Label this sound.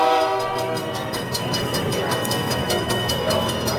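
train horn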